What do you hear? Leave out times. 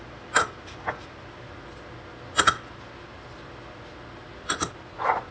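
A run of light clicks and taps, about eight spread unevenly.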